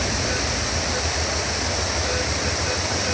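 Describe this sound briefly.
Steady rush of water from a waterfall.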